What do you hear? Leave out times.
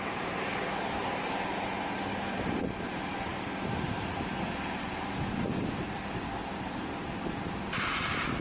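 Standing electric locomotives running their cooling blowers: a steady jet-like whoosh with a thin high whine.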